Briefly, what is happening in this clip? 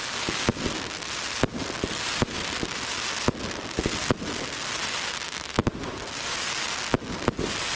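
Aerial fireworks display.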